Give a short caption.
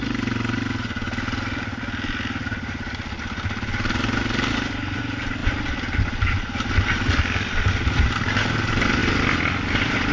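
Yamaha Raptor 250 ATV's single-cylinder four-stroke engine running under changing throttle, its pitch rising and falling, with occasional sharp knocks.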